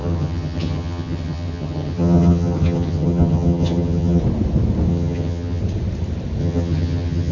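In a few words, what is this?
thunder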